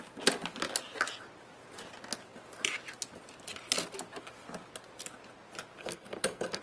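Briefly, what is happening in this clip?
Irregular clicks, scrapes and rustling of hands taking apart a laptop's display lid: small metal hinge parts and cables handled and tape pulled off the plastic back cover.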